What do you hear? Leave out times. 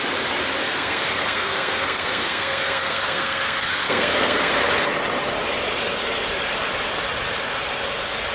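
Three-rail O gauge model trains running on the layout: a steady rumble and hiss of metal wheels on the track.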